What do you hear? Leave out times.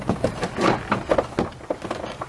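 Plastic radiator fan shroud being worked up and out of a tight fit in the engine bay.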